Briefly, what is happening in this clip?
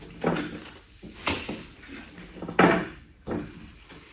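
Irregular metallic clinks, knocks and scraping of hand tools and parts at the base of a two-post car lift's hydraulic cylinder as it is refitted.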